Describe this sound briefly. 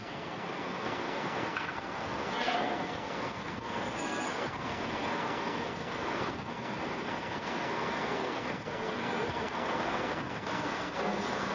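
Steady mechanical din of a car ferry unloading at the dock, with engines and vehicles running.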